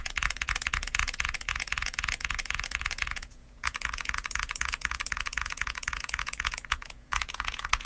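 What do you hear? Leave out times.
Fast continuous typing on an Akko MOD007B HE PC mechanical keyboard with Cream Yellow magnetic (Hall effect) switches and dye-sub PBT OEM-profile keycaps.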